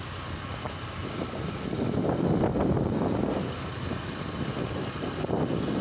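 Vehicle engine running with road and wind noise while moving along the road, swelling loudest about one and a half to three seconds in.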